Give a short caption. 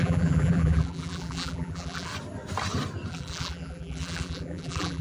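Fingers rolling and pressing floured dough balls on a plate: soft, irregular rubbing and tapping sounds.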